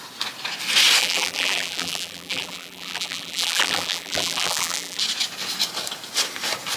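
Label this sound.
paper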